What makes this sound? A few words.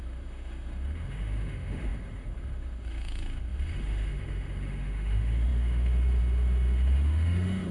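SUV engine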